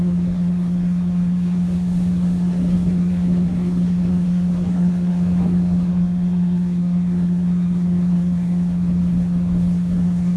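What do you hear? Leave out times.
Jet boat's engine and water-jet drive running at a steady cruising speed, heard from on board: a loud, even drone with one steady low hum that holds its pitch throughout.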